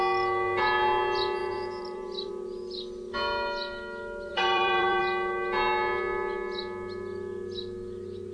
munshausen, church, bells
On the cementery the half past four church bells on a warm, windy summer day.
Munshausen, Kirche, Glocken
Auf dem Friedhof die Halb-Fünf-Uhr-Glocke an einem warmen windigen Sommertag.
Munshausen, tracteur, hirondelles
Le carillon de 16h30 entendu depuis le cimetière, un jour d’été chaud et venteux.
Project - Klangraum Our - topographic field recordings, sound objects and social ambiences
Munshausen, Luxembourg, 12 July, ~13:00